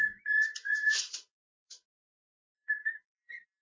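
A person whistling short notes at one steady pitch: three in a row at the start, then two brief ones about three seconds in. A few sharp handling clicks come about a second in.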